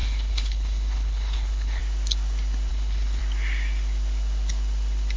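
Steady low electrical hum on the recording, with a few faint, scattered clicks of computer keyboard and mouse use.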